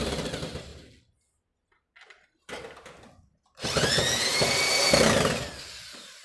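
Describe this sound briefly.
Cordless drill-driver driving screws into the door closer's mounting bracket on an aluminium door frame.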